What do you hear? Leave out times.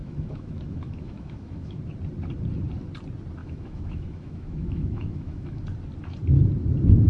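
Close-miked chewing with the mouth closed.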